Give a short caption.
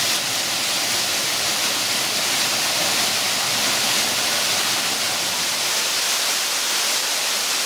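Water cascading over rock steps in a waterfall: a loud, steady rushing.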